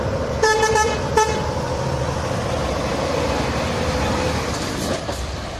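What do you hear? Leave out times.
Articulated trucks, a Scania R450 among them, driving past with engines running and tyre noise.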